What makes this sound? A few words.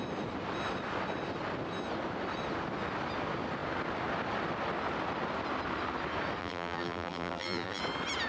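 wind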